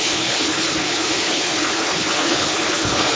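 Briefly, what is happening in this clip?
Corded electric vacuum cleaner running steadily with occasional knocks against the surface being cleaned.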